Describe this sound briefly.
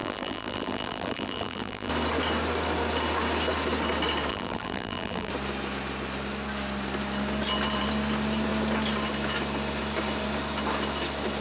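Heavy diesel construction machinery, an excavator's engine, running steadily.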